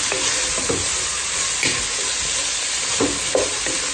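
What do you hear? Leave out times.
Vegetables and salt fish sizzling steadily in oil in a pot, stirred with a wooden spoon that knocks and scrapes against the pan at irregular intervals.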